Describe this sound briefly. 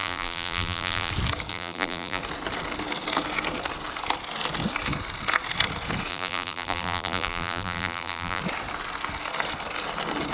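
Mountain bike tyres rolling over a gravel trail.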